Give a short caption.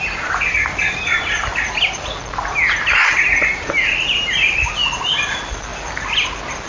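Several birds chirping in quick, overlapping calls over a steady high-pitched insect drone.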